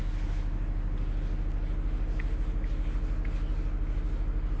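A steady low hum with a fast, even pulsing, under a faint rubbing as a whiteboard is wiped clean with a duster.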